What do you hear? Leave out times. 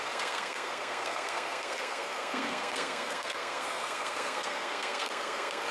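Plastic masking film crinkling and rustling as it is pulled off a freshly primed car body, many small crackles over a steady noise.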